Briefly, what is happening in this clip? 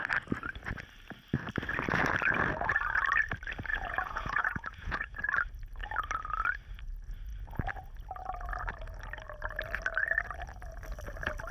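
Water gurgling and dripping in irregular bubbly bursts, with a few sharp clicks.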